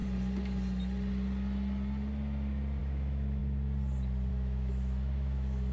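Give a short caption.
Bobcat mini excavator's diesel engine running steadily while digging.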